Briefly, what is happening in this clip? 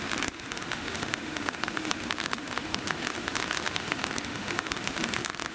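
Steady rain falling, with dense fine drop ticks close to the microphone. An electric passenger train, hauled by an FS E.402 locomotive, approaches slowly and faintly underneath.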